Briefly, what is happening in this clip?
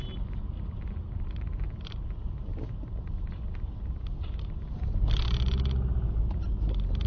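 Engine and road noise of a moving car, picked up by a dashboard camera inside the cabin.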